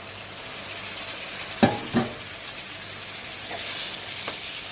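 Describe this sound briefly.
Freshly added diced tomatoes sizzling as they fry with green beans, eggplant and onion in a frying pan, the sizzle growing louder.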